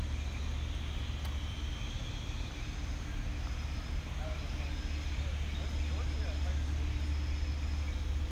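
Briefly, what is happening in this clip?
Outdoor walking ambience: a steady low rumble throughout, with faint voices of people nearby.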